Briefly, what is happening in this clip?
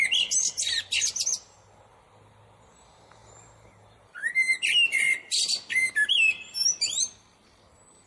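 Common blackbird (Turdus merula) singing.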